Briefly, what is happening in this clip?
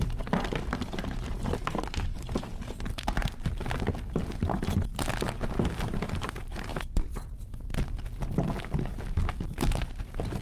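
Dip-dyed gym chalk crunching and crumbling as hands squeeze and break up chunks: a dense, irregular run of dry cracks and crackles.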